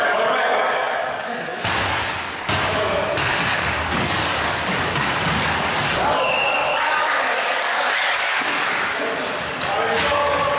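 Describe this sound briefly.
A basketball bouncing and being dribbled on a wooden gym floor during play, with short thuds and players' shouts over it.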